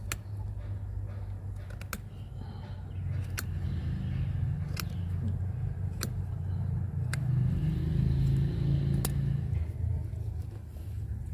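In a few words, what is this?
pruning cutter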